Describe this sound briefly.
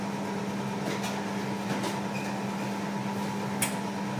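Steady mechanical hum with a low tone and a higher whine held over it, and a few faint clicks.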